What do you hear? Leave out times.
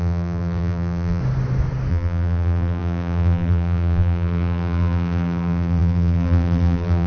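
A steady low mechanical hum at one constant pitch over a low rumble.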